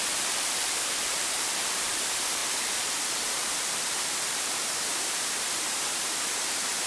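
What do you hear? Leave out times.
Waterfall and stream, a steady, even rush of falling water.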